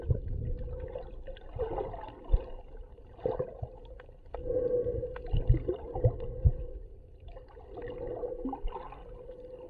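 Muffled water noise from a camera held underwater: sloshing and gurgling that swells and fades, over a steady hum, with scattered clicks and a few dull thumps.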